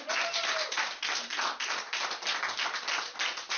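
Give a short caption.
Theatre audience applauding at the curtain call.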